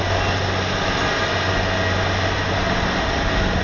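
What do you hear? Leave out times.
Kubota DC-70 Plus combine harvester running steadily as it cuts and threshes rice: a steady diesel engine hum under a dense mechanical whirr.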